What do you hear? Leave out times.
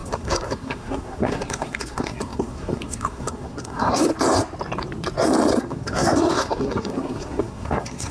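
A person chewing and slurping saucy wide noodles and chicken from Xinjiang big plate chicken: continual wet mouth sounds.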